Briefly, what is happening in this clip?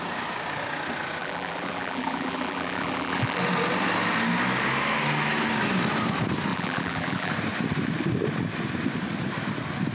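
Car horn toots.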